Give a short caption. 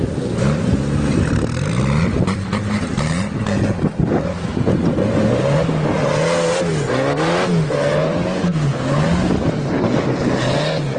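Old farm tractor's engine running hard.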